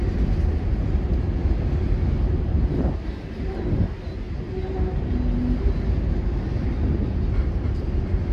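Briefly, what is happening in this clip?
Freight train crossing a steel trestle overhead.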